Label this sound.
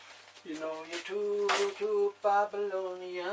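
hiss, voice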